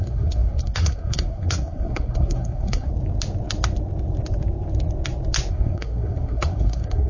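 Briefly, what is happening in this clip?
Wood fire crackling in a wood stove, with many irregular sharp pops, over the steady low rumble of blizzard wind.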